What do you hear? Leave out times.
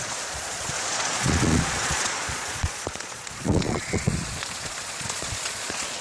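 Hail falling with rain: a dense steady hiss full of sharp ticks as hailstones strike the ground and surfaces.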